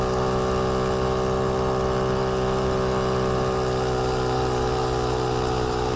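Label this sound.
motorcycle engine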